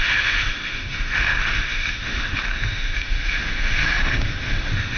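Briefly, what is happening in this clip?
Skis sliding and scraping over packed snow on a downhill run, with wind rumbling on the microphone.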